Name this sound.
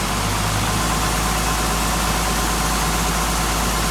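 pump engine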